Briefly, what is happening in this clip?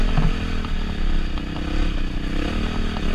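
KTM 990 adventure motorcycle's V-twin engine pulling at low speed over loose rock, with stones clattering and scraping under the tyres.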